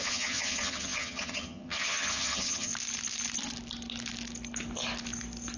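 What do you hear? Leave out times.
Rustling and crinkling in long stretches, thick with small clicks, as a young Shih Tzu puppy scrabbles and plays on a fluffy rug.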